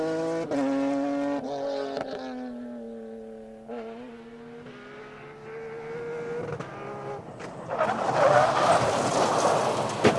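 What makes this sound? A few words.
rally car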